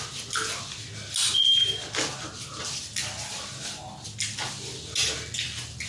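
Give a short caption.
Soft eating and handling sounds: scattered clicks and mouth smacks while chewing.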